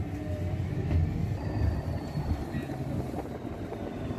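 Ride noise inside a moving city transit vehicle: a steady low rumble with a few small jolts, and a faint high squeal gliding slowly down in pitch from about one and a half seconds in.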